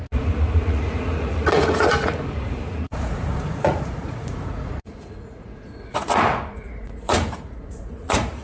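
Chef's knife chopping on a cutting board: single sharp knocks, a few scattered in the first half, then four evenly spaced about a second apart in the second half as a piece of ginger is sliced.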